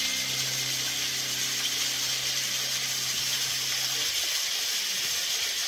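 Small waterfall splashing down a rock face: a steady, even rushing hiss of falling water.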